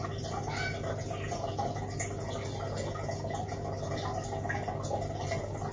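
Aquarium pump humming steadily, with water trickling and small drips and bubbles from the tank's bubble stream.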